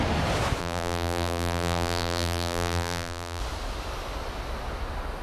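E956 ALFA-X test shinkansen passing at about 350 km/h: a loud rushing noise as it goes by, with a brief high hiss about two seconds in. After about three seconds the rush drops away to a lower, receding rumble.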